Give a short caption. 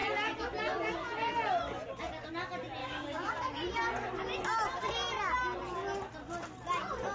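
A crowd of children chattering and calling out over one another, many young voices at once.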